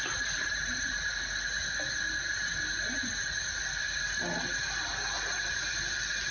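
Strips of dryad's saddle mushroom go into hot oil in a frying pan and begin to sizzle about four seconds in, with a few crackles near the end. A steady high-pitched whine runs underneath throughout.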